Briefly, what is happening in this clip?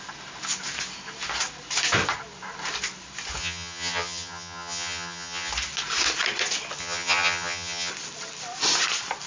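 Scattered knocks and clicks of kitchen things being handled and set down, with a few louder clatters.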